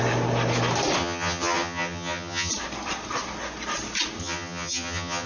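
Small white fluffy dog panting in short, quick breaths, about three a second. A low steady hum cuts off about half a second in.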